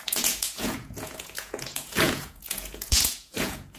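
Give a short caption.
Blue crunchy fluffy slime, dotted with small plastic bits, being squeezed and kneaded by hand, giving dense crackling and sharp popping clicks in uneven bursts with each squeeze.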